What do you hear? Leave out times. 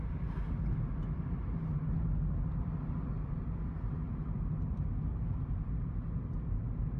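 Seat Ibiza 6L's freshly rebuilt 1.2 12V three-cylinder petrol engine (AZQ/BME) running under way, with tyre and road noise, heard from inside the cabin as a steady low drone.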